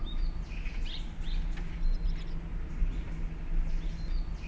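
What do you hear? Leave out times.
Birds chirping and calling in short repeated phrases over a steady low rumble and hum.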